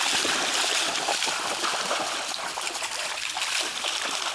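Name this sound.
dogs splashing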